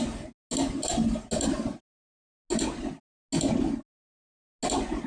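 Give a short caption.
Computer keyboard and mouse clicks in about eight short bursts. Each burst starts and cuts off abruptly into dead silence.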